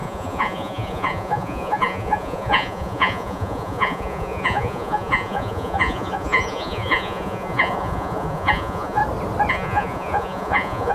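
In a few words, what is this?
bird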